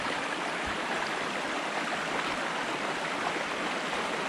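Steady rushing of a flowing river, with water running off a gill net as it is lifted hand over hand out of the current.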